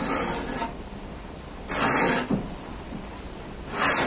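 Three faint, slow scraping strokes about two seconds apart: a hand tool rubbed against the knife stock.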